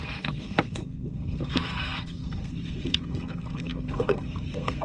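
Water lapping against a plastic fishing kayak's hull, with a few scattered light clicks and knocks from fishing gear being handled.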